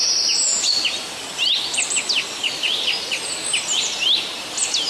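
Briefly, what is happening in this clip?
Small birds chirping.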